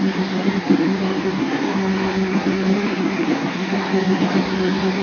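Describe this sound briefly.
A boat engine running steadily under way, a constant drone with water rushing past the hull and wind on the microphone.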